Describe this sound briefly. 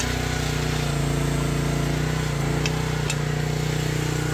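Chery one-ton mini excavator's Briggs & Stratton 13.5 horsepower engine running steadily as the machine digs, its note wavering slightly as the hydraulics take load. A few faint clicks sound over it.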